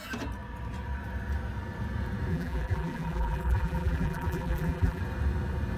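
The firebox door of a Calmar V33 wood-fired boiler clicks open about a third of half a second in. A loud, steady low rumble from the burning wood load follows through the open door, with a steady whine over it.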